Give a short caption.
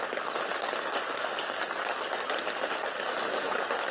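Light rain pattering: a steady hiss with irregular drops ticking.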